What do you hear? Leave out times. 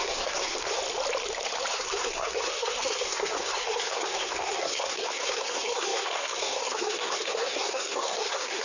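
Shallow stream running over rocks: a steady, even rush of water with little deep rumble.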